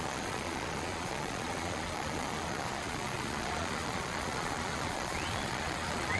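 Large waterfall: falling water making a steady, dense rushing noise.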